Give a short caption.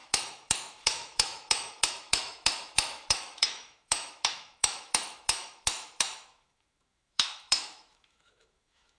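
Hammer blows.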